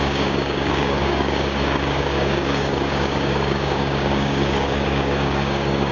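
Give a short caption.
Agusta A109 twin-turbine air-ambulance helicopter running on the ground with its rotors turning before lift-off.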